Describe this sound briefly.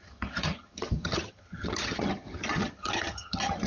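Cardboard retail box being opened by hand: the inner tray slides out of its sleeve and the paper leaflet is pulled out, making irregular rustling and scraping with a few sharper knocks.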